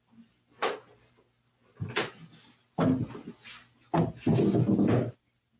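Handling knocks and clunks close to the microphone: light taps about a second apart at first, then heavier, louder bumps from about two and a half seconds in, ending in a clattering rumble about a second long.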